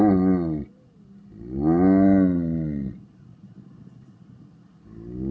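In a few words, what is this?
dog howl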